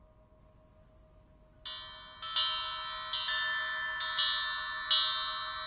Sound effects > Other
handbell with multiple tongues, gives off a delicate multe-layered sound
bell, chime, tingle, ring